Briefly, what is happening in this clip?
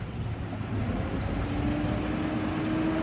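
Heavy trucks passing with air horn honks.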